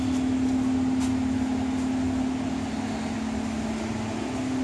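Electric box fans running, a steady rush of air with a constant low hum, and a few faint clicks.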